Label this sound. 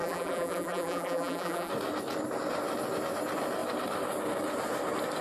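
gas torch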